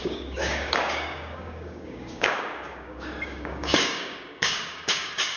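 A loaded 165-lb barbell hitting the rubber-matted gym floor: one impact about two and a half seconds in, then the loudest about four seconds in as the bar is dropped, followed by three bounces coming quicker and quicker.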